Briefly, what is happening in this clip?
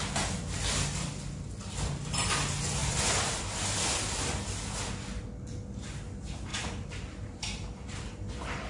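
Thin plastic shopping bag rustling as it is carried and set down on a table, with footsteps and small knocks.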